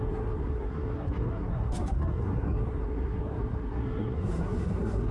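Steady road and tyre noise inside a Tesla's cabin while cruising at about 40 mph: a low, even rumble with no engine sound, broken only by a few faint ticks.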